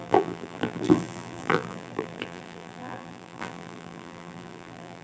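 Kitchen utensils clicking and knocking beside a kadai of spiced mushrooms: a cluster of short sharp taps over the first couple of seconds and one more later, over a faint hiss.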